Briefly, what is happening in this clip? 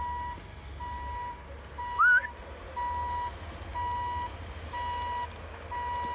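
Diesel engines of a compact track loader and a mini excavator running low and steady.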